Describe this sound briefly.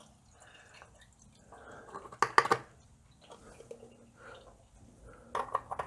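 Thin engine flush fluid pouring and dripping from a bottle into an engine's oil filler neck, faintly.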